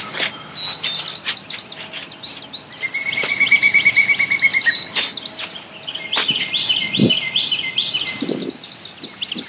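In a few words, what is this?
birds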